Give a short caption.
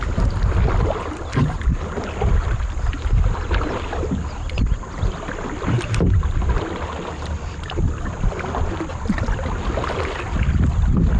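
Kayak paddle strokes splashing and dripping in shallow river water, with scattered knocks.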